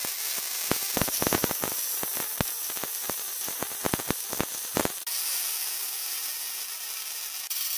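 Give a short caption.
MIG welder arc on steel plate: a steady hiss with frying crackle.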